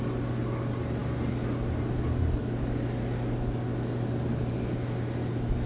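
A steady low hum with a hiss over it and no distinct event.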